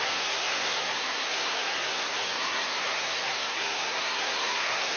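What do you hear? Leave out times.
Steady rush of river water pouring over a small cascade into a pool, an even noise that does not change.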